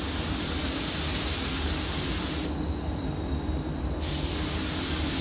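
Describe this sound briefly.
Compressed-air paint spray gun laying clearcoat.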